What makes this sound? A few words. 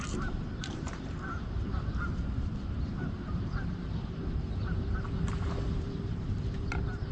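goose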